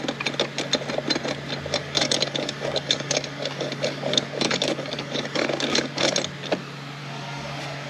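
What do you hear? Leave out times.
Metal clicking and ticking as a Ford 10R80 ten-speed automatic transmission's planetary gear set is turned by hand and worked down onto the sun gear, its pinions being rocked into mesh. A steady low hum runs underneath.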